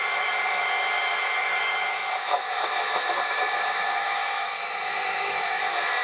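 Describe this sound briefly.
Manual metal lathe running steadily, its four-jaw chuck spinning a rusty steel bar while a carbide insert faces off the bar's end. The lathe's drive gives an even whine.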